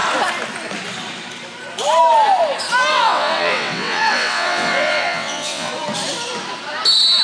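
Basketball being played on a hardwood gym floor: sneakers squeaking in short chirps, the ball bouncing, and spectators' voices echoing around the gym. The squeaking is busiest about one and a half to three seconds in.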